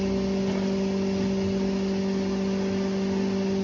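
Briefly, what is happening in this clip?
Steady machine hum with a low tone and a higher one above it, holding level throughout.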